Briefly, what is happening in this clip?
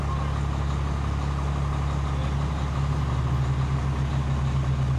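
Diesel motorhome running at idle.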